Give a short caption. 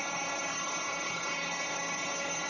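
Small CNC mill's spindle running steadily with a high whine while surfacing a reference plane under flood coolant.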